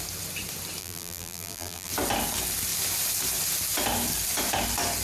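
Sliced onions sizzling in oil in a stainless steel kadai, being sautéed on low flame. From about one and a half seconds in, a spatula scrapes and stirs them in repeated strokes against the pan.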